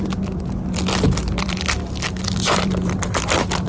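Plastic wrapper of a baseball card pack crinkling and tearing as it is pulled open by hand, a dense run of crackles starting about a second in.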